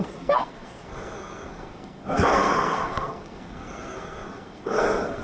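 A person breathing, with slow audible breaths about two and a half seconds apart; the one around the middle is the loudest.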